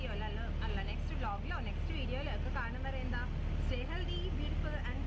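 A woman talking over the steady low hum of a bus cabin.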